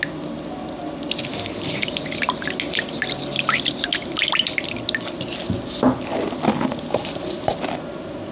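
Irregular small wet clicks and squishes of soft, sticky food being worked, dense through the middle, with a single sharper click near the end as the loudest sound.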